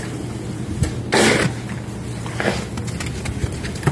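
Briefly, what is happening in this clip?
Mostly quiet.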